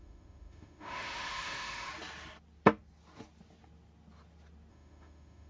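Cardboard smartphone box handled with gloved hands: a smooth sliding rub for about a second and a half, then a sharp knock as it meets the table and a lighter tap half a second later.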